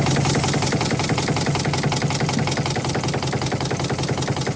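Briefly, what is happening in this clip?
A motor running steadily with a rapid, even mechanical clatter.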